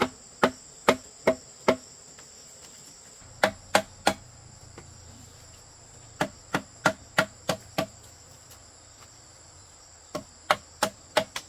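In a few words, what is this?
bamboo knocking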